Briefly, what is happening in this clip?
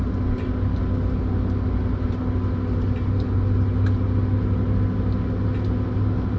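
A steady low mechanical hum, with scattered faint light clicks and taps from fish pieces and containers being handled.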